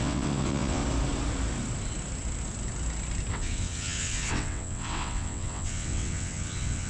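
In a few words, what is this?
bicycle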